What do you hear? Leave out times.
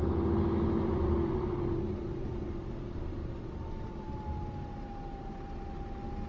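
Mercedes-Benz O405N2 city bus driving.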